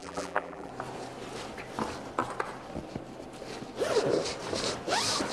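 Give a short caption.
Nylon rifle bag being handled and folded closed.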